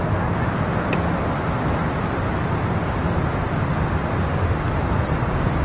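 Steady outdoor city ambience: a constant wash of distant traffic noise, with a few faint high chirps about once a second.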